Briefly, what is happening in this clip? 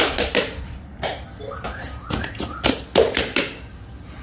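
Thick cardboard jigsaw puzzle pieces being set down, slid and pressed into place on a wooden floor: an irregular run of sharp taps and clicks.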